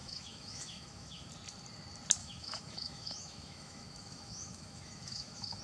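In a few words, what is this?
insects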